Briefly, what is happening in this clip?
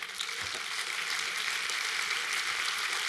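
Audience applauding.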